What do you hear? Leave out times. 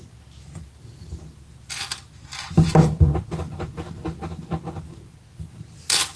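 Hands rolling and pinching play dough against a desktop: soft rubbing and scattered light taps.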